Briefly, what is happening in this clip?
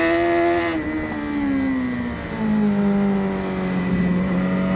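BMW S1000RR's inline-four engine heard on board at speed, with a rush of wind.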